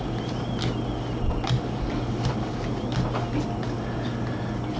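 Bowman baseball cards being flipped through in gloved hands: a sharp tick roughly once a second as each card is slid off the stack, the loudest near the start, over a steady low hum.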